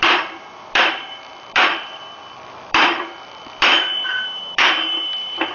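Six heavy sledgehammer blows, about one a second, on the bar handle of a hub puller, each with a short metallic ring. The blows drive the puller's screw to pull the hub and brake drum off a Willys Jeep rear axle. Lighter clatter follows near the end as the handle is moved round.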